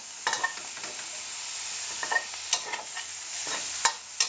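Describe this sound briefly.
Minced pork and red curry paste sizzling in a metal wok while a metal spatula scrapes and clinks against the pan in irregular strokes as it is stir-fried.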